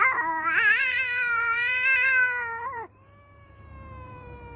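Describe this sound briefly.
Domestic cat yowling in long, drawn-out meows: two loud, wavering calls.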